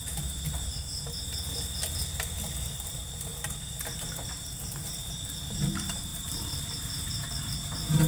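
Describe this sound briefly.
Crickets singing faintly: a steady high trill that breaks off briefly now and then.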